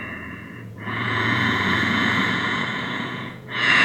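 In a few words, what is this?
breathing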